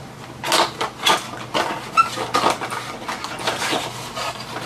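Small cardboard box being opened by hand: a string of sharp scrapes, taps and rustles as the inner box is slid out of its striped paper sleeve, loudest about half a second in.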